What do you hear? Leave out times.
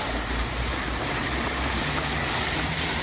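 Water jets of a dry-deck splash fountain spraying up from floor grates and falling back, making a steady hissing splash. A low rumble of wind on the microphone sits underneath.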